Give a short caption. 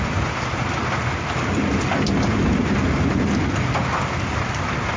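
Steady rain falling during a thunderstorm.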